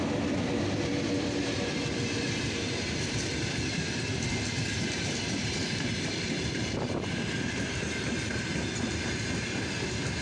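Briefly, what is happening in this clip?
A freight train hauled by a VL80T electric locomotive passes close by.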